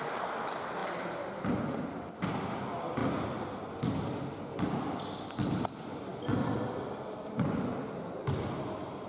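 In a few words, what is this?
basketball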